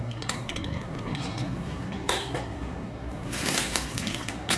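Ice cubes clinking faintly in a lidded glass drinking jar, then a crinkling rustle from about three and a half seconds in.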